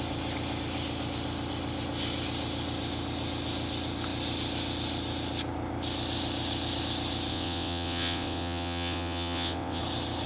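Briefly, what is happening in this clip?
Airbrush spraying in long hissing bursts, broken by brief gaps where the trigger is let off.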